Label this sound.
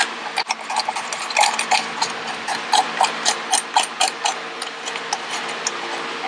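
switch retaining ring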